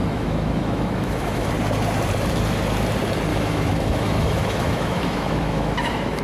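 Steady low hum and rushing of a boat's engine running on the canal. Near the end, short high-pitched calls repeat about twice a second.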